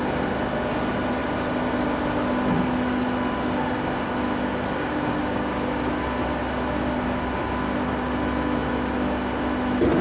Madeley, Telford and Wrekin, UK - Central ambience near build area
Harmonically beautiful and complex factory ambience. Recorded with Roland R-26 using two of the built in microphones in XY configuration. Industrial sized 3D printers work night and day producing ever-changing products in a vast hangar style space.
21 May 2012